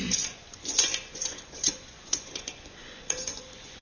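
Small plastic claw hair clips clicking and clattering against each other and the table as a hand spreads them out: an irregular run of sharp light ticks.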